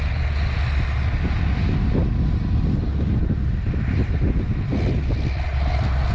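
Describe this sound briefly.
Tractor engine running steadily as it pulls a disc cultivator across the field.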